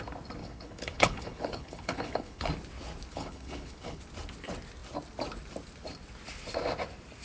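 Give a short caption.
Metal sockets and tools clinking and knocking as they are handled and set in place to press out a silent block bushing: irregular clicks and taps.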